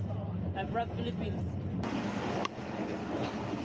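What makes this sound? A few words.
train interior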